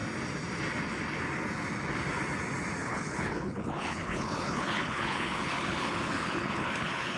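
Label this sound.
gas torch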